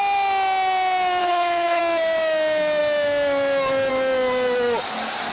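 A male commentator's long drawn-out goal call: one held shout of about five seconds, its pitch sliding slowly downward, that breaks off about four and a half seconds in. It marks a goal just scored.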